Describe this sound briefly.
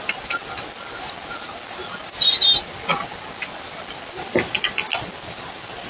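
Blue jay feeding on a seed tray: sharp irregular clicks and taps of its beak on seed and the feeder.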